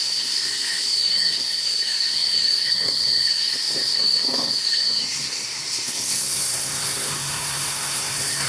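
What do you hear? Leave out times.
Angle grinder running at high speed with its abrasive wheel against a rusty steel ripping tine, stripping the rust.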